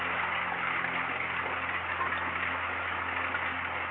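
Heavy downpour of rain mixed with hailstones pelting the ground and pots, a dense steady hiss.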